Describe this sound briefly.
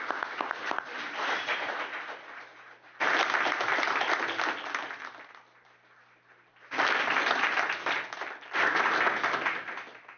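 A large crowd applauding, dense and steady.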